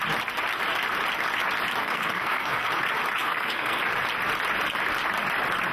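Audience applauding, a dense, even patter of many hands clapping that starts right away and holds steady.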